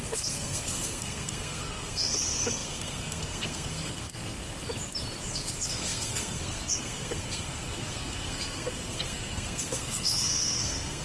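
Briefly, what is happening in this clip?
Wild birds calling around a seed patch.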